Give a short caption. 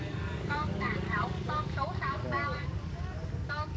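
Steady drone of motorbike engines and street traffic, with many voices talking and calling out around a busy street market.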